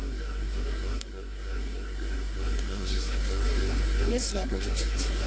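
Loud, steady electrical mains hum through the sound system, a low drone with a ladder of higher steady tones over it. A voice is heard briefly about four seconds in.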